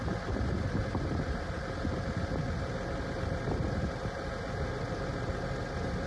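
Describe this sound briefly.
New Holland T6080 tractor's six-cylinder diesel engine idling steadily.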